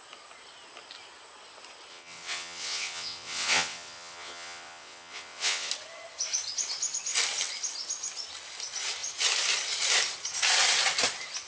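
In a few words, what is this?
leaf rustling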